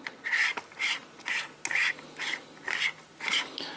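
A threaded T-ring adapter on a small CCD guide camera being screwed by hand onto the T-threads of a telescope flip mirror: a short rasp of metal threads with each twist, about two a second, with one sharp click about halfway through.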